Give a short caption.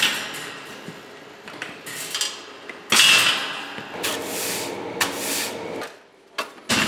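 Metal wire roll-cage trolley rattling and clanking as it is gripped and wheeled on its casters over a hard floor.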